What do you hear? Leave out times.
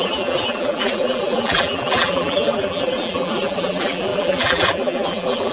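Steady outdoor background hum with about a dozen short, sharp clicks scattered through it, some in quick pairs.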